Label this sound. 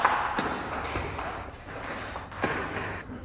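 table tennis ball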